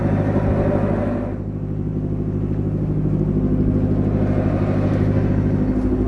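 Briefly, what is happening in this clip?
A motor engine running steadily at a constant pitch.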